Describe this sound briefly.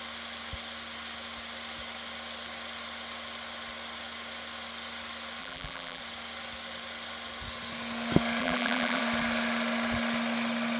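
Late-1930s Bell & Howell Filmo Showmaster 16mm silent film projector starting up.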